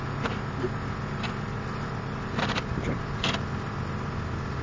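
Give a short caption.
Engine of a truck-mounted boom running steadily at idle, a low even hum.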